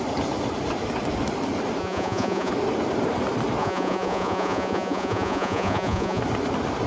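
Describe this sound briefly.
1/8-scale live steam train running on its track.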